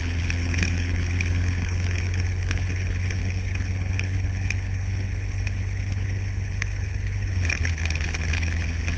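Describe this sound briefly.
Formula Renault single-seater's engine heard from the cockpit.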